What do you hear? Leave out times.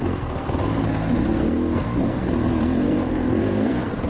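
KTM 300 XC two-stroke enduro engine heard from on the bike, its revs rising and falling continually as it is ridden along rough single track, with a few short knocks from the bike over the ground.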